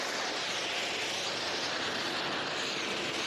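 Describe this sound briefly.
Ground firework fountains (flower pots) spraying sparks with a loud, steady hiss, without bangs.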